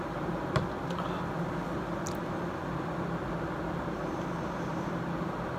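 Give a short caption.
Steady low room hum while a drink is sipped.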